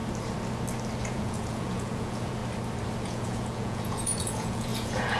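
Two dogs licking each other's mouths and faces: soft wet licking and mouth sounds, with a couple of louder licks a little before the end, over a steady low hum.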